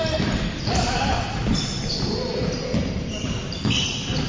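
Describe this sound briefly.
Basketball game on a hardwood court: a ball bouncing repeatedly on the floor, sneakers squeaking, and players' voices calling out, all echoing in a large hall.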